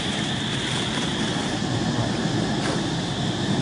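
Steady, high-pitched insect drone in the background, with a faint short tick about three seconds in.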